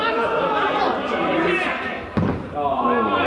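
Men shouting and calling to each other across the field, with one sharp thud about two seconds in as a football is struck hard for a shot on goal.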